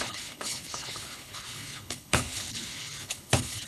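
Diamond painting canvas and its glossy cover sheet being handled on a tabletop: light rustling and small ticks, with two sharp taps a little over a second apart in the second half.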